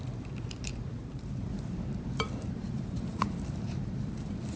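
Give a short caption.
Silicone whisk mashing softened butter in a glass mixing bowl: faint scraping with scattered light clicks against the glass.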